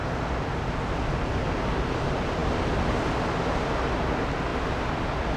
Cleveland Way, Whitby, UK - incoming tide on a slipway ...
incoming tide on a slip way ... SASS ... background noise ... footfall ... dog walkers etc ...